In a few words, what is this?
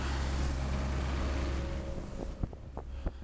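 wind noise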